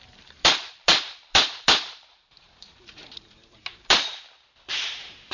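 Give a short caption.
Pistol shots.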